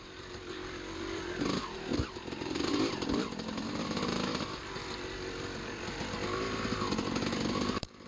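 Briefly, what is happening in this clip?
Off-road dirt bike engine revving hard under the rider, its pitch climbing and falling again and again with throttle and gear changes.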